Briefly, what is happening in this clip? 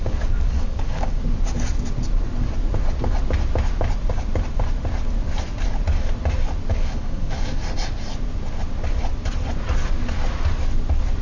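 Small flat paintbrush stroking gel matte medium over tissue paper glued to a journal page: a soft, scratchy brushing of bristles on paper, in many short strokes, over a low rumble.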